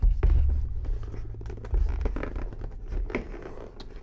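A tight-fitting lid being worked off a rigid cardboard box: cardboard scraping and rubbing, with a heavy low bump about half a second in and a few sharp taps later on.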